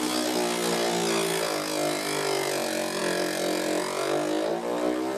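Cordless electric ratchet running continuously to back out a rusty 10 mm bolt: a steady motor whine that sags slightly in pitch midway and then recovers.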